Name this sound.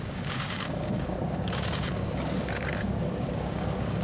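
voices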